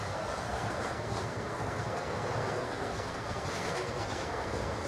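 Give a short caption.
Intermodal freight train's container well cars rolling past at close range: a steady rumble and rush of steel wheels on rail.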